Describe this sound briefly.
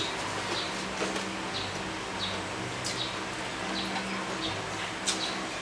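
Close-up eating sounds.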